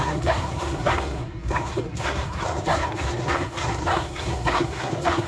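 A cow being milked by hand: rhythmic squirts of milk from the teats hiss into a bucket, about two to three squirts a second.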